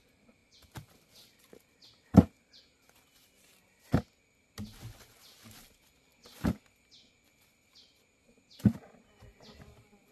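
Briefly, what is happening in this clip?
Bamboo shoots being cut off.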